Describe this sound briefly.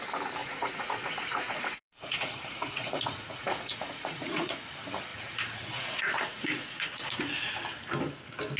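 Egg paratha shallow-frying in hot oil in a nonstick pan: a faint, steady sizzle full of small crackles and pops, on a low-to-medium flame.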